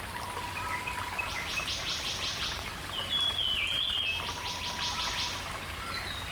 種瓜路, 桃米里 - Stream and Birds
Birds called, stream
Zoom H2n MS+XY
Nantou County, Taiwan